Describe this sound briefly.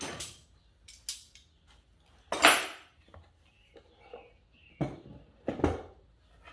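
An irregular series of knocks and clatters as a cherry-wood tool box is handled: its removable wooden tray and a cordless drill are lifted and set down, and the lid is closed and its metal latches worked.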